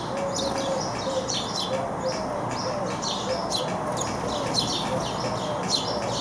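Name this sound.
sparrow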